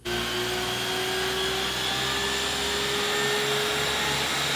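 Water tanker truck spraying a jet from its roof water cannon: a steady rushing hiss over the hum of the pump, with a whine that slowly rises in pitch.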